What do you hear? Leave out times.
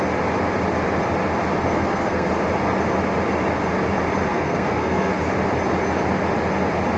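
Metal-turning lathe running steadily, turning a shaft while a bronze bushing is lapped onto it. A continuous machine noise with a steady low hum that does not change.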